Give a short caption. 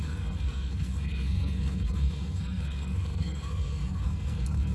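Engine of a 1500-horsepower Chevrolet S10 street truck running with a steady, deep rumble while the truck moves slowly, heard from inside the cab.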